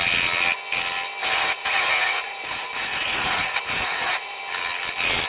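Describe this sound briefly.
Turning gouge cutting into a spinning cherry-burl-and-epoxy blank on a wood lathe: a rough, scraping rush of cutting noise that comes and goes as the tool is pushed into the wood and eased off, with several short breaks.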